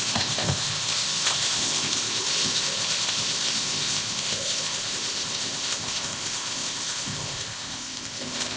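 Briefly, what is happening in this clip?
Flat beans and sliced pork sizzling as they are stir-fried with a spatula in a nonstick wok.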